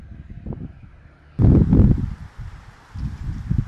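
Gusty wind buffeting the camera microphone: an uneven low rumble, with its loudest blast about halfway through.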